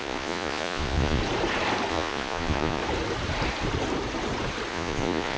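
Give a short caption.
Millstream water rushing and splashing through a water wheel in a steady loud roar, with irregular low thumps.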